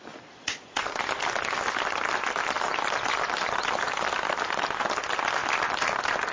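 Crowd applauding: after a brief hush, many hands break into steady clapping about half a second in.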